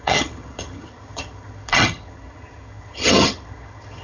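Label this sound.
frying pan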